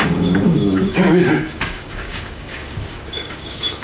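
Sharp clicks from a turntable's controls as it is started, the first at the very start and another about a second in, with a short voice-like sound wavering in pitch over the first two seconds and light clicking near the end.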